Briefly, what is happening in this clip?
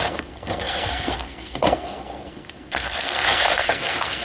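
Cardboard and tissue paper being handled: a box's inner tray sliding out of its sleeve with a rustle.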